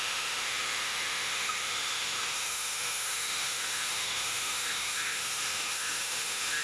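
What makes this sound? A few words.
angle grinder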